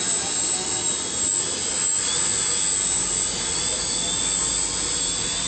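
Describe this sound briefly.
XAircraft X650 V4 quadcopter hovering, its four electric motors and propellers giving a steady whirring drone.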